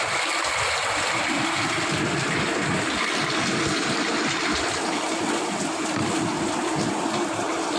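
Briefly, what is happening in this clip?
Heavy rain falling steadily, an even hiss with scattered ticks of drops.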